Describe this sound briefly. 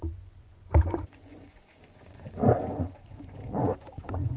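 Underwater and surface water sounds from a speargun-mounted camera on a diving spearfisher: dull thumps and knocks while underwater.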